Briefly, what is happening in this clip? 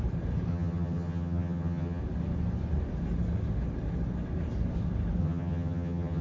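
A steady low hum runs throughout, with faint clicks and rustling of hands handling food.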